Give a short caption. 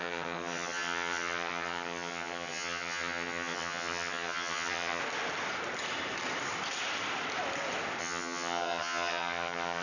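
Ice hockey game sound: indistinct voices of players and spectators shouting and talking, with skates scraping the ice and scattered knocks and thuds of pucks, sticks and bodies against the boards.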